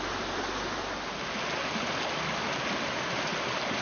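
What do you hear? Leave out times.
Small rocky mountain stream running, a steady rush of water over riffles and stones.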